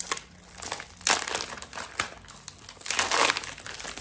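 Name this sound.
packaging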